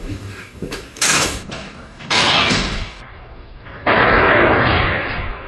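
A door being opened and shut as someone comes in: a short knock about half a second in, then two longer rushing bursts, the loudest starting about three and a half seconds in and fading over more than a second.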